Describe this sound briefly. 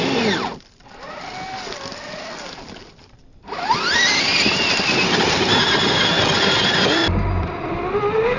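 Scale RC crawler's electric motor and geared drivetrain whining under load as it tows a stuck truck. It throttles up in four bursts, the whine rising in pitch each time, with short quieter pauses between.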